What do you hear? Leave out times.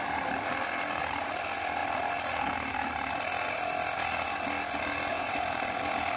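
Cordless battery saw running and cutting through a 0.75 mm light-steel C-channel, its reciprocating blade rasping steadily through the thin galvanized metal.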